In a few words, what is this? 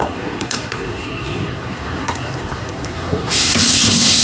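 water tap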